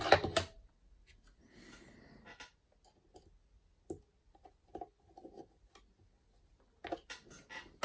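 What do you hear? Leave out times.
Steel tooling being handled and fitted on a Schaublin 70 lathe's turret carriage, with the lathe not running.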